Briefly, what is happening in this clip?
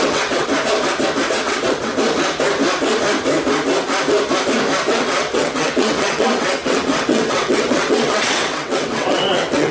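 Handsaw cutting through a skirting board, steady back-and-forth rasping strokes.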